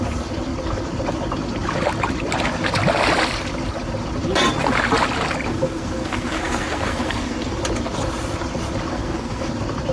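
Fishing boat on the water: a steady low hum with water noise, broken by a few short louder noises, one group about a quarter of the way in and another about halfway through.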